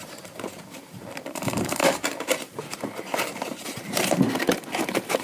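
Hands handling packaging to free a foam RC plane from its cardboard box: scratchy rustling and crinkling, with one sharp click about two seconds in.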